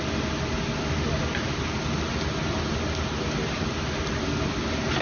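Steady rushing kitchen noise from the lit gas range, with a few light clicks and a short rattle of utensil contact near the end.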